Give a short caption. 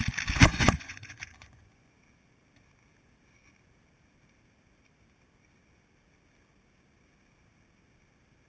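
Handling noise on a small camera.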